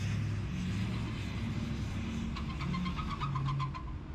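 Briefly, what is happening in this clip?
Pickup truck engines running and revving under load.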